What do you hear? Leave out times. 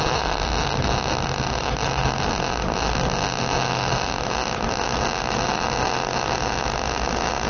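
Electric welder arc crackling on sheet-metal body panel: several short tack-weld bursts.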